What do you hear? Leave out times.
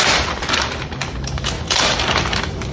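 A plastic courier satchel being slit with a box cutter and pulled apart by hand.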